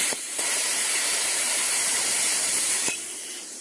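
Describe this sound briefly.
Handheld plasma cutter cutting through steel sheet: a steady loud hiss of the arc and air jet.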